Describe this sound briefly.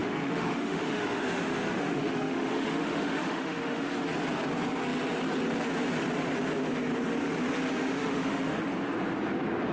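A field of 410 sprint cars racing on a dirt oval, their V8 engines at full revs in a steady, loud drone whose pitch rises and falls as the cars circle the track.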